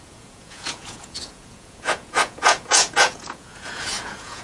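Fingers rubbing over the sanded glazing-putty wing fillet of a balsa model airplane, feeling for low spots that still need filling. A few faint strokes come first, then a run of five quicker rubs about three a second, then one softer, longer rub.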